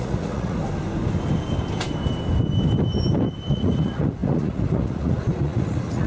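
Open-top double-decker tour bus running along a city street: steady engine and road noise, with wind gusting irregularly on the microphone in the second half. A thin high squeal sounds for about a second and a half starting about two seconds in.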